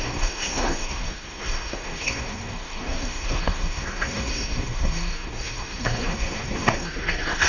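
A yo-yo spinning on its string during a string trick, with faint scattered ticks as the string is wrapped around it and comes undone.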